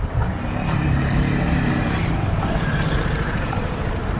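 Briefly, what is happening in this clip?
City street ambience along a busy pedestrian shopping street.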